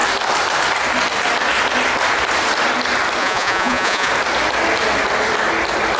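A congregation applauding: many hands clapping, building up at the start and then holding steady.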